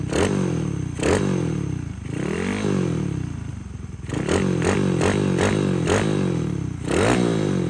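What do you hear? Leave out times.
Honda 67-type single-cylinder four-stroke motorcycle engine, built with a small 49 mm bore and a stroked crank, running on a test stand. The throttle is blipped again and again, so the revs rise and fall back: short quick blips mixed with several longer revs.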